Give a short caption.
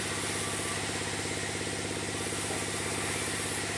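Sawmill band saw running steadily with a constant mechanical hum and hiss while sawing logs into beams.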